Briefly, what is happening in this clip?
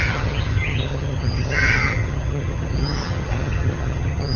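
Garden birds calling, bulbuls among them: short chirps and whistles repeat throughout.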